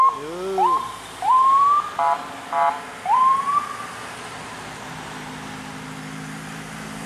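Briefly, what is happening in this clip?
An escort car's police-style siren chirps in about six short rising whoops, mixed with a couple of buzzy beeps.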